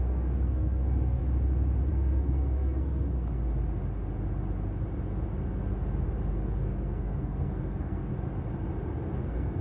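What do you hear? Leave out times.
Cabin noise inside a moving LiAZ-6213.65 articulated diesel bus: a steady engine drone mixed with road and tyre noise.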